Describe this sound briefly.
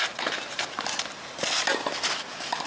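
Tennis rally on a clay court.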